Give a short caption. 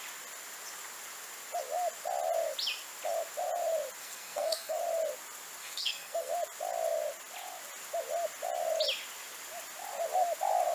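Spotted dove cooing: low coos in short phrases of two or three notes, repeated phrase after phrase with brief gaps.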